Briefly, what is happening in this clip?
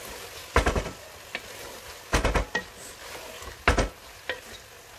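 Wooden spoon stirring chicken pieces in a stone-coated cooking pot.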